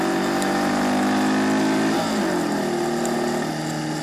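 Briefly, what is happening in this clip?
Onboard sound of a Formula Vee's air-cooled Volkswagen flat-four racing engine, heard from the cockpit.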